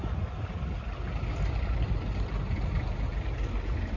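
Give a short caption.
Wind buffeting the microphone over the low rumble of a container truck's engine as it drives past close by.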